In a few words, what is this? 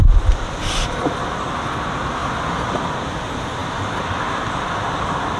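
handling noise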